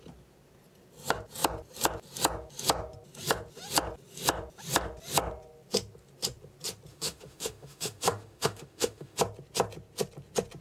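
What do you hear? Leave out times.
Kitchen knife dicing carrot and other vegetables on a wooden cutting board.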